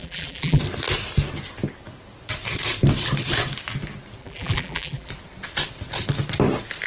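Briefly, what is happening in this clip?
Inch-and-a-half-wide tape being pulled off its roll and pressed down onto paper over chipboard: irregular ripping and crinkling rasps with small taps from hands on the paper.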